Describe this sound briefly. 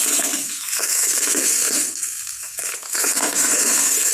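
Dry sand-cement lumps being crumbled and crushed by hand, a gritty crunching that comes in irregular strokes.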